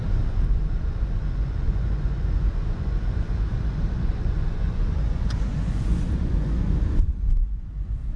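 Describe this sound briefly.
Steady low rumble of a car's engine and tyres on a wet, slushy road, heard inside the moving car's cabin.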